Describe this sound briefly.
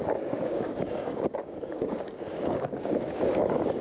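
Gravel bike rolling fast over loose stones and dry leaves: steady tyre rumble with frequent short knocks and rattles as the wheels hit rocks, and wind buffeting the microphone.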